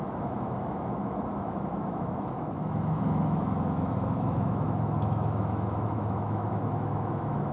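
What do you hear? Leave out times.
Steady low rumble of distant motor traffic.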